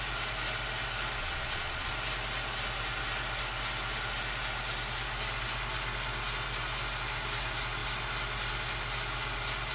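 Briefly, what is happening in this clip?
Steady hiss with a constant electrical hum: the empty soundtrack of a silent 16mm home movie transferred to videotape.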